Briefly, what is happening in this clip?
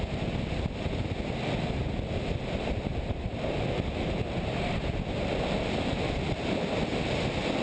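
Steady, loud rushing of airflow and motor noise picked up by the onboard camera of an RC FPV plane in flight.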